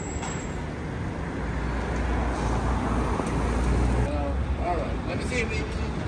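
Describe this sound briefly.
City street traffic: vehicles passing and engines running.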